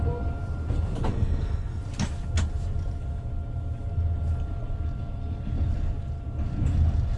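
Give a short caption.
Passenger train running, heard from inside the carriage.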